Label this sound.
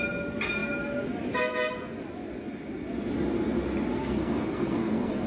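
tram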